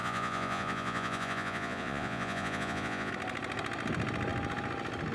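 Two-wheel tractor's single-cylinder diesel engine chugging rapidly and evenly under load as it hauls a loaded trailer through deep mud, with a thin whine running above it.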